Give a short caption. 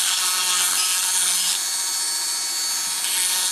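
Handheld rotary tool with a small sanding drum running, sanding the curved edge of a piece of pale softwood, with a steady high motor whine under a rasping of abrasive on wood.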